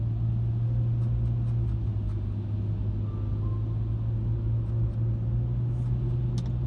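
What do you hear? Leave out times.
Steady low rumble of a car's engine and tyres heard from inside the cabin while driving on a wet road.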